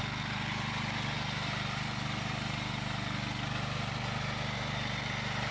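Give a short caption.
Husqvarna CTH 170 garden tractor's engine running at a steady speed as the tractor drives over snow and mud.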